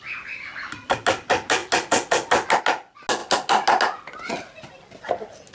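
Claw hammer driving nails into pine boards: two quick runs of even strikes, about six a second, then a few softer knocks as the boards are handled.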